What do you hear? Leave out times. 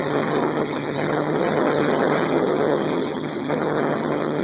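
Strong wind from a tornado buffeting the microphone: a steady rushing noise that swells and eases slightly in gusts.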